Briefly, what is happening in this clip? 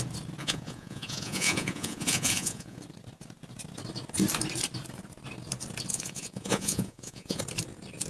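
Wooden popsicle sticks handled and set against a small wooden board: scattered light clicks and taps.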